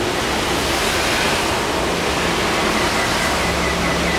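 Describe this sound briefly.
Steady hiss of background noise.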